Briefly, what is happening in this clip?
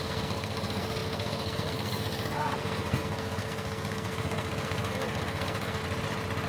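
An engine running steadily at an unchanging speed, a constant drone with a steady hum.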